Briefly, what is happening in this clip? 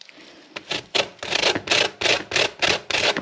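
Lemon peel being grated for zest.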